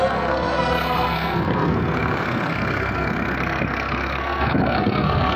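Farm tractor engine running steadily while the tractor works a field, with a rougher churning noise joining from about one and a half seconds in, fitting the rotary tiller behind it turning soil.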